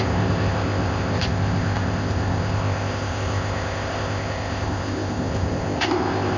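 Loud, steady low hum of a ship's machinery running aboard a navy vessel, with a few short clicks over it.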